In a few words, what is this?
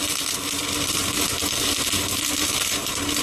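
welding arc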